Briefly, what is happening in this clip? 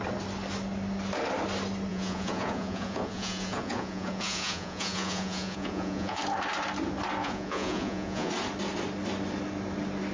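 Soft braided brioche torn apart by hand, with scattered short crackles and knocks, over a steady machine hum.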